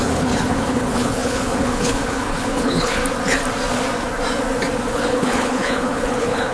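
A quiet, steady buzzing hum with a few faint scattered ticks over it.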